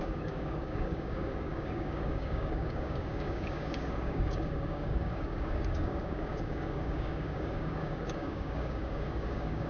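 Steady rolling noise of a Specialized Stumpjumper mountain bike being ridden, with a few sharp clicks and rattles from the bike.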